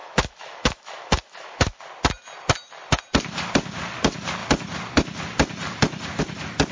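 A string of 9 mm pistol shots from a Glock 19-pattern pistol built on a homemade oak frame, fired rapidly at about two shots a second, around seventeen in all, stopping just before the end.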